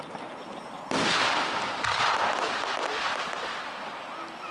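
Aerial firework shells bursting overhead: two loud booms about a second apart, each trailing off, with a quick string of sharp crackles after the second one.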